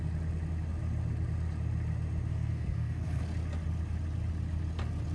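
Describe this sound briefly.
Earth Force EF1D mini backhoe's diesel engine running steadily while the machine is driven.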